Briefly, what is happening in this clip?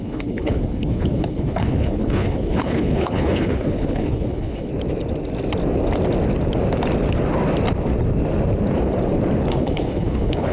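Mountain bike riding over a dirt trail: tyres on dirt and rocks with frequent rattles and knocks from the bike and its camera boom mount. It is quieter for the first stretch.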